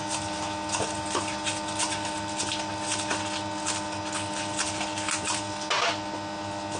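Kitchen knife chopping spring onion on a wooden cutting board: irregular taps of the blade on the board, with a louder knock about five and a half seconds in, over a steady low hum.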